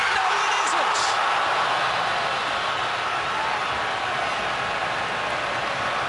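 Large stadium crowd roaring in reaction to a near miss on goal. It swells in the first second or so, then settles into a steady din.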